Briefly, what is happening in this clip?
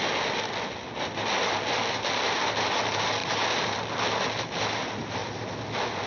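Hurricane-force wind and driving rain of a hurricane's eyewall, a continuous rush that rises and falls in gusts and buffets the microphone. A steady low hum runs underneath.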